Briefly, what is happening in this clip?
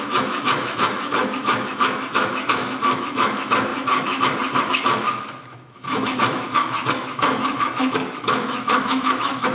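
Coping saw cutting a slot into a thin wooden board by hand, its fine blade rasping through the wood in rapid back-and-forth strokes.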